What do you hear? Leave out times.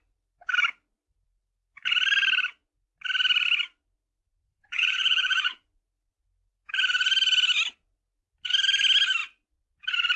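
Asian palm civet calls from a hunters' lure recording.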